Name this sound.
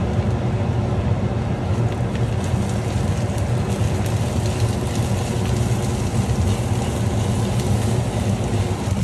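frying onions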